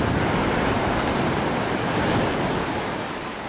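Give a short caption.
Ocean surf at the shore.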